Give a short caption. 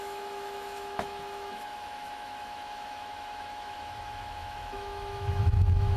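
Hitachi U-2000 spectrophotometer running a wavelength scan.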